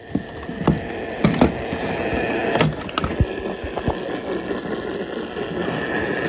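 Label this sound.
radio static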